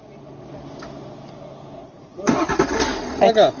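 A BMW 7 Series engine starting by remote command from its display key with no driver inside. It catches suddenly about two and a half seconds in, after a quiet stretch, and keeps running.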